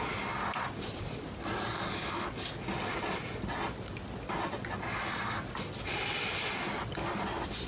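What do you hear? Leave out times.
Pencil drawing on a sheet of paper: faint, irregular scratching strokes, some short and some longer, with brief pauses between them.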